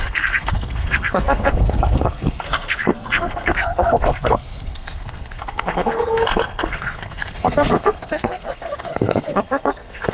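Mixed flock of buff Orpington hens and ducks feeding at a grain feeder: many quick pecking clicks, with clucking and quacking in several short bouts.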